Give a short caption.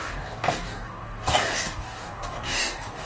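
A woman breathing hard through a set of burpees.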